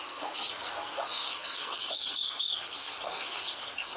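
A brood of country-chicken chicks peeping in a continuous stream of quick, high, falling chirps, with a hen's low clucks now and then. The sound cuts off suddenly near the end.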